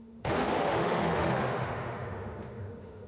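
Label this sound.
rifle shot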